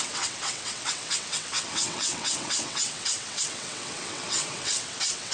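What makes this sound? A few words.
marker pen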